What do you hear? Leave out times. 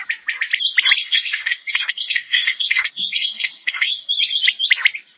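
Several caged Coturnix quails calling over one another, short sharp calls repeated in quick succession without a pause.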